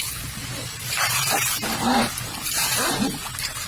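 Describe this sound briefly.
Baby elephant splashing and sloshing water in a round tub.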